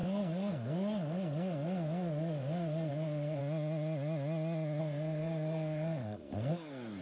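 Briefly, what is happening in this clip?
Two-stroke chainsaw cutting into a large conifer trunk under load, its engine note wavering as it bogs and recovers in the cut.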